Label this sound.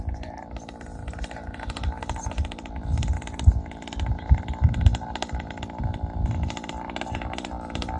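RC car engine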